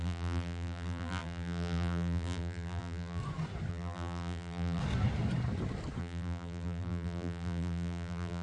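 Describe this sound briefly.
Boat engines running at low speed as boats idle and pull in at a dock, a steady low rumble, with wind on the microphone and faint distant voices.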